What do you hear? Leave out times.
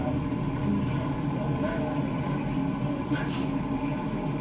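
Indistinct voices talking in a room over a steady low hum.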